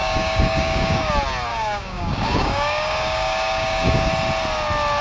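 Electric blower motor whining at high speed. About one and a half seconds in it winds down in pitch, then spins back up a second later as its wired switch is worked, and it dips briefly again near the end.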